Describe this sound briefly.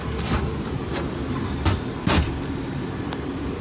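Sheet-metal furnace access panels being handled and taken off: scattered knocks and clanks.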